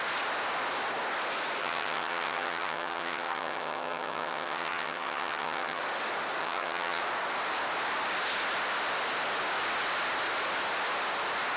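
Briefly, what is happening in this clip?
Steady rush of wind over a camera mounted on the nose of a fast-flying radio-controlled model aircraft.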